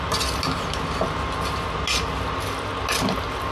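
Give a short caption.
Metal spoon stirring raw sliced onions, mutton bones and spices in an aluminium pressure cooker, with irregular sharp clinks of the spoon against the pot's side. A steady low hum runs underneath.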